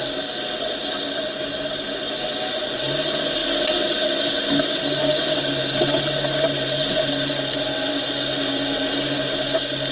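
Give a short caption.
Off-road vehicle engine running steadily while driving slowly over a muddy track, with a low hum that cuts in and out. A few sharp knocks stand out.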